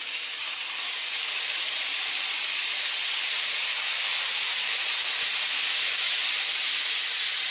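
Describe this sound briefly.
N-scale model trains, a Micro Ace Keio 9000 series and a TOMIX Toei 10-300, running on the track.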